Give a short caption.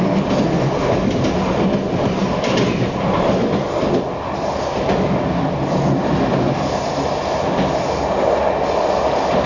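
SNCF express train running along the track, heard from on board: a steady rumble of wheels on rails with irregular clacks as they pass rail joints and switches.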